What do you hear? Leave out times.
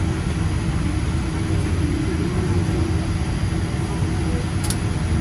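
Cabin noise of a Boeing 787-8 taxiing after landing: the steady low rumble of its GEnx-1B engines at idle with a steady hum, and passengers talking in the background.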